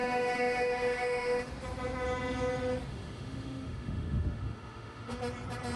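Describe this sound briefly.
Truck air horns blowing long, steady blasts as a line of prime movers drives past, over engine and tyre rumble.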